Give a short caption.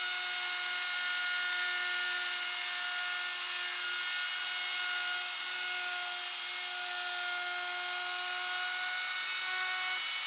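Hand-held plunge router running at full speed, its bit cutting a carved flower pattern into a wooden board.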